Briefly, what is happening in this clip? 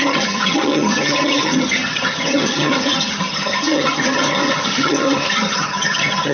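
A toilet flushing, water rushing and gurgling in the bowl, which is slow to go down.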